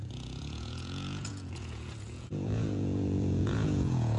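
Dirt bike engine running: distant and fainter at first, then about halfway in, close and louder, its pitch rising as the bike is throttled up toward the camera.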